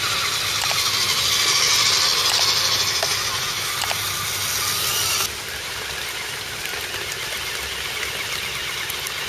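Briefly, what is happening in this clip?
Small electric motors and geartrains of RC scale trucks whining, the pitch rising and falling with the throttle, with scattered clicks.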